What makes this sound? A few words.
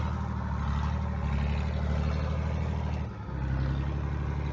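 truck engine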